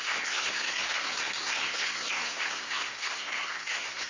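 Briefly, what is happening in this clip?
Audience applauding steadily.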